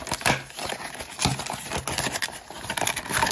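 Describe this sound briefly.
Cardboard booster box and plastic figure packaging being handled.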